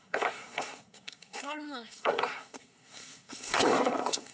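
Hockey pucks shot with an Easton RS65 stick off a plastic shooting pad: sharp clacks and slaps of the blade on the pad and puck, the loudest shot a little under a second before the end.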